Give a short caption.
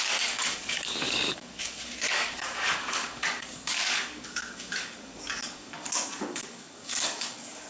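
Plastic toys and candy wrappers rattling and crinkling as they are handled.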